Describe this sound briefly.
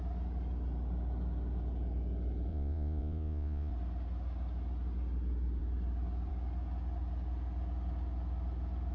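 Profilo Premium-9 front-loading washing machine drum spinning during its final spin with an unbalanced load.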